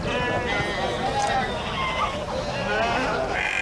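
Several Santa Inês hair sheep bleating, their calls overlapping.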